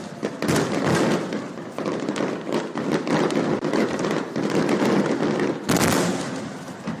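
Aerial fireworks shells bursting in a rapid barrage, many sharp bangs overlapping one another. A strong bang comes about five and a half seconds in, after which the bursts die away.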